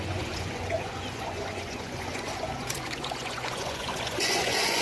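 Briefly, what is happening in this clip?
Shallow stream running steadily over stones, with scattered short splashes and knocks from hands working in the water.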